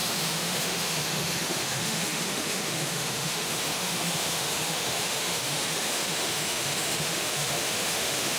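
Stream water rushing and splashing over rock ledges in small cascades, a steady loud rush close to the microphone.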